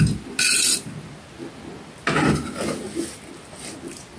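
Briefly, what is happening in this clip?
Metal serving utensils clinking and scraping on a foil-lined baking tray and plate while portions of a baked potato dish are served.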